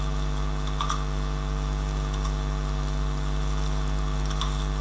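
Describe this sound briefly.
Steady electrical mains hum, fairly loud.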